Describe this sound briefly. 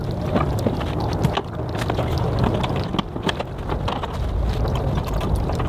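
Scattered sharp plastic clicks and knocks as a Ring Floodlight Cam is handled and lifted off its wall mounting plate, over a steady low rumble.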